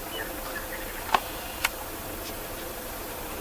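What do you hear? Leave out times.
Wild birds calling in the bush: clusters of short chirps come and go.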